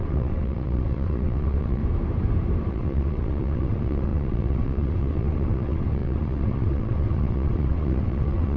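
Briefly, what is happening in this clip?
Steady road and engine rumble heard inside a car cruising at highway speed.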